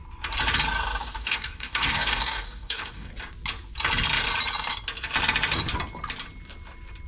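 Manual chain hoist lowering an engine: the steel chain rattles and clinks through the hoist in three runs of a second or two each, with short pauses between.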